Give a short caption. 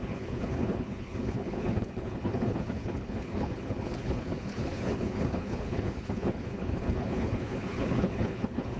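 Heritage passenger train running on the rails, heard from an open carriage window: a steady wheel-and-rail rumble with clickety-clack over the rail joints.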